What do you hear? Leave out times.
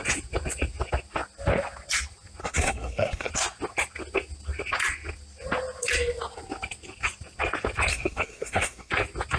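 Close-miked eating of a masala chicken drumstick with rice eaten by hand: wet chewing, biting and mouth smacks, as a steady stream of irregular short clicks.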